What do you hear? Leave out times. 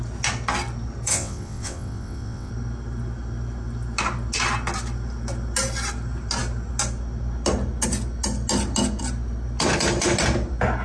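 A metal utensil knocking and scraping against an aluminium frying pan as a tomato and salt-cod sauce is stirred.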